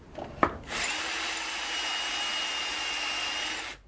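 Ryobi 18 V cordless drill drilling screw holes into a metal plate. It starts up with a quickly rising whine, runs steadily, and stops briefly near the end.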